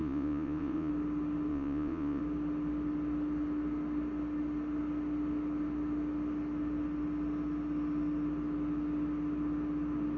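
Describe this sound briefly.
A steady machine hum with one strong, constant pitch over a faint hiss, unchanging throughout.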